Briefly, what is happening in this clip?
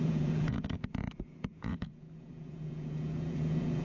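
Fendt 818 Vario tractor's diesel engine running steadily under ploughing load, heard from inside the cab as a low, even drone.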